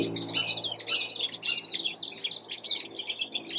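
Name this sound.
songbird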